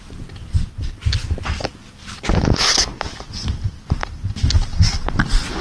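A Rottweiler puppy scrabbling about on a bedsheet and fleece blanket: scattered soft rustles and paw scratches. There is a louder rustle about two and a half seconds in.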